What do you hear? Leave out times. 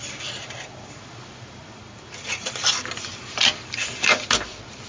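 Paper strips being handled on a cutting mat: light rustling and sliding with scattered taps.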